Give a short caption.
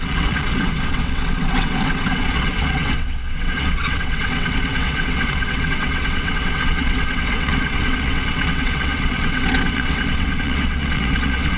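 Race truck engine heard from inside the cab, running at low revs.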